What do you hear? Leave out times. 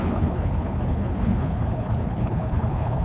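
Truck engine idling: a steady, even low drone.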